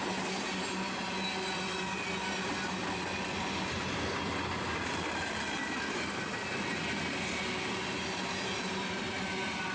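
CSX coal hopper cars of a freight train rolling past, their steel wheels running on the rail in a steady loud rumble with a few steady ringing tones over it, swelling slightly in the middle.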